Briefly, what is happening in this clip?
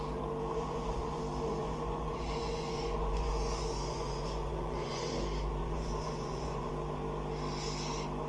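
A steady electrical hum.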